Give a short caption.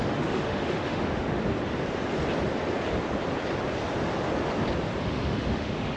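Surf breaking and washing over shoreline rocks, with strong wind buffeting the microphone.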